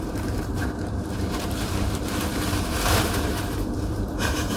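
Thin plastic sheet crinkling and rustling softly as it is handled and pulled up over the head, a little louder about three seconds in.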